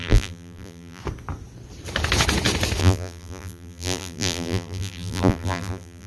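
Footsteps crunching in fresh snow, coming in irregular bursts, with one sharp knock about half a second in.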